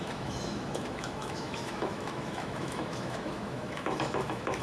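Eating rice and mutton by hand: faint chewing and small clicks, then, about four seconds in, a quick run of sharp clicks and taps as fingers scrape food together on the plate.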